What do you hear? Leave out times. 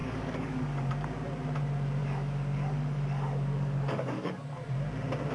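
Tube-frame rock buggy's engine revving up and falling back again and again as it crawls up boulders under load.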